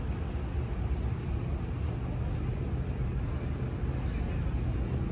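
A crane's engine running steadily with a low rumble as the boat is set down on its trailer.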